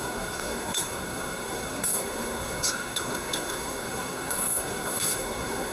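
A spoon and drinking glasses clinking and knocking on a tabletop: a handful of separate sharp clicks with some light scraping, the sharpest about half a second in.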